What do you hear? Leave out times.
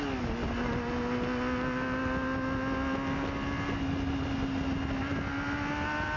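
Onboard sound of a 2005 Yamaha YZF-R6's inline-four engine through a Roadsitalia slip-on silencer with its dB killer removed, ridden on track.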